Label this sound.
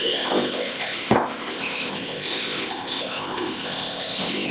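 RC truck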